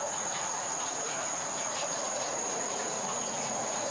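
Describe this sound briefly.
Insects trilling steadily at one high pitch, over an even background hiss.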